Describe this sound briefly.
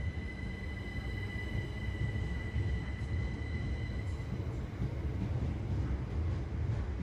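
Southern Class 377 Electrostar electric multiple unit pulling away from the platform.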